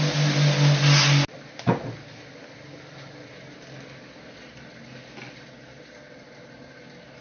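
Paper honing wheel charged with diamond paste running, with a knife edge held against it: a steady hum and hiss that cuts off abruptly about one and a half seconds in. A single knock follows, then faint room tone.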